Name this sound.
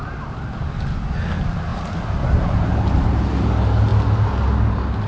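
siren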